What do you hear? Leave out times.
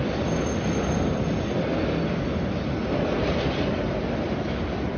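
Loaded hopper cars of a Union Pacific gravel train rolling steadily past: a continuous rumble of steel wheels on rail, with short high-pitched wheel squeals now and then.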